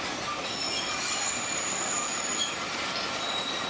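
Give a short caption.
Narrow-gauge train rolling slowly through curves: a steady rumble of wheels on rail with high-pitched wheel squeal that comes and goes.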